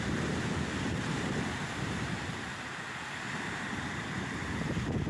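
Wind buffeting the phone's microphone in uneven gusts, over small surf washing up on a sandy beach.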